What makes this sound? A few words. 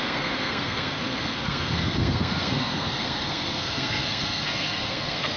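truck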